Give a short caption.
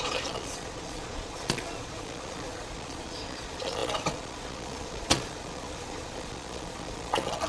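Hot tomato juice ladled through a canning funnel into a glass mason jar, with liquid pouring and dripping and a few sharp clinks of the ladle against the funnel and pot. A range hood fan hums steadily underneath.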